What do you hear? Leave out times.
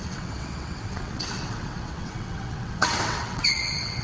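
A badminton rally.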